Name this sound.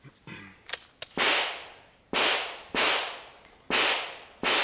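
gunshot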